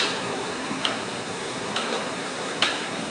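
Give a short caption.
Computer mouse clicking.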